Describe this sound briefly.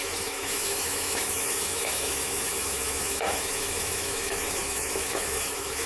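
Marinated mutton frying and sizzling in oil and onion masala in a kadai, stirred with a wooden spatula that knocks and scrapes against the pan at irregular moments. This is the kosha stage, with the meat being fried down in the spices.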